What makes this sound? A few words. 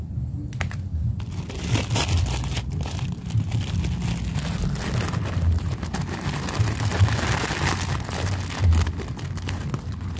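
plastic packet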